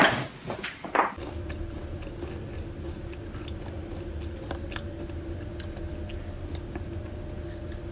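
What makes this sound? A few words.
chewing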